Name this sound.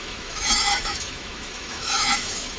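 vegetable cutting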